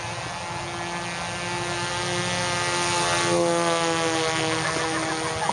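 Small remote-controlled delta-wing airplane flying past, its electric motor and propeller giving a steady whine that grows louder to a peak about three and a half seconds in, then fades as the pitch sinks slightly.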